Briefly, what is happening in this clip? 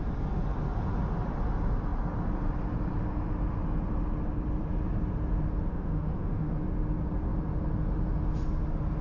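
A car driving at steady speed, a continuous rumble of tyre and road noise with a low, even engine drone.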